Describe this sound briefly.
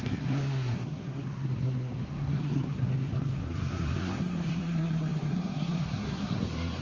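Small dirt bike engines running and revving, several bikes at once, the engine pitch rising and falling as they ride around.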